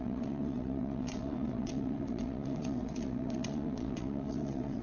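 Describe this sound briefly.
Long fingernails scratching at a scalp through the hair, scraping dandruff flakes loose.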